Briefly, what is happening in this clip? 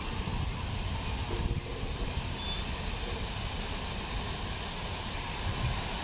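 Steady rush of an artificial waterfall spilling over rockwork, with a low rumble underneath.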